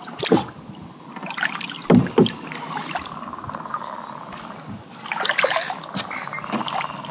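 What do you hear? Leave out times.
Kayak being paddled one-handed: irregular paddle strokes dipping and splashing in the water, with a few sharp knocks scattered through.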